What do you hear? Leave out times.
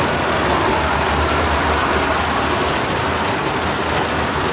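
Steady running sound of a LEGO model train: a 1:48-scale GTEL locomotive's LEGO train motors and wheels rolling on plastic track, heard together with the locomotive's onboard sound decoder playing through a small speaker. The locomotive is under heavy load, pulling a long train of containers and boxcars up a grade.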